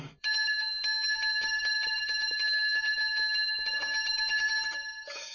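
A bell rung rapidly and continuously for about five seconds: a fast, even trill of strikes ringing with the same bright tones throughout. It stops with a short rattle and a sharp knock near the end.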